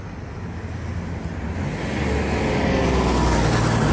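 A car driving past close by, its engine and tyre noise swelling to a peak near the end, with the pitch falling as it goes by.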